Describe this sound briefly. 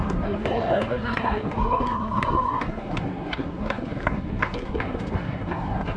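Many runners' footsteps slapping on a tarmac road, with voices of runners and spectators talking and calling out.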